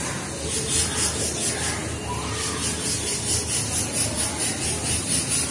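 Chalk scraping on a blackboard in short, even strokes, about three a second, as a wavy scalloped line is drawn.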